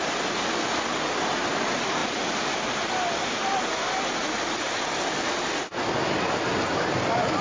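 Steady loud rushing of water and wind from a moving boat, with faint voices under it. It breaks off briefly about five and a half seconds in, and a similar rushing noise carries on after.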